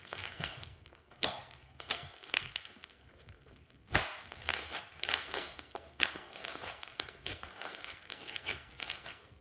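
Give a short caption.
Hands squeezing and kneading a big fluffy slime mixed with foam beads and sprinkles: a long run of irregular sticky crackles and pops.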